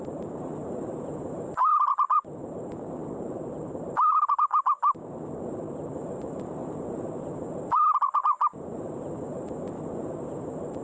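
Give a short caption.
Zebra dove (perkutut) lure call.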